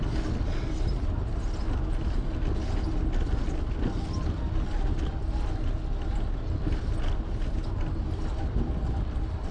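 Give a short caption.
A fixed-gear bicycle rolling over brick pavers: steady tyre and drivetrain rumble with many small rattling clicks, under heavy wind noise on the bike-mounted camera's microphone.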